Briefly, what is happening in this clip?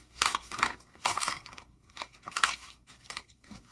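Crinkling and tearing of a Hot Wheels blister pack, its plastic bubble and cardboard card being handled and opened by hand.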